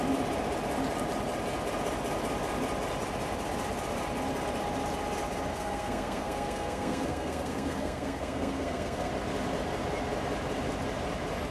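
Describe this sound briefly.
A TRA R100-class diesel-electric locomotive running as it rolls slowly past at close range on street-level track, with its engine note steady and wheels knocking on the rails.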